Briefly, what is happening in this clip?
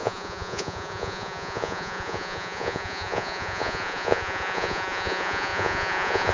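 Two road vehicles pass by, one after the other.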